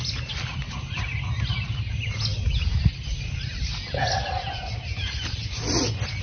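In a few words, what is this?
chicken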